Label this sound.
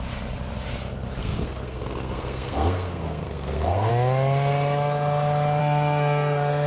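small engine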